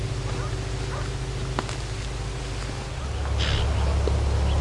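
A blesbok gives one short, breathy alarm snort about three and a half seconds in.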